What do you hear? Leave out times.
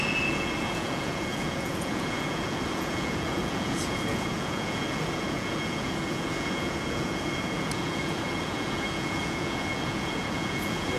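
Steady airport ambience heard from behind thick glass: an even low rumble with a constant high-pitched hum.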